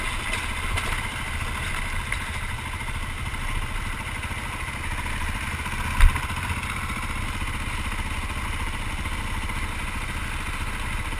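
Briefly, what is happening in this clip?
Dirt bike engine running at low speed over rocky ground, heard from a helmet-mounted camera.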